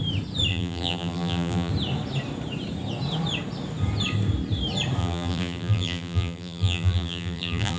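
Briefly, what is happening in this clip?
Birds chirping rapidly and continuously, with chickens clucking now and then.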